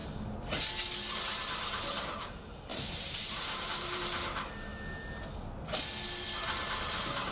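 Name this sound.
paint sprayer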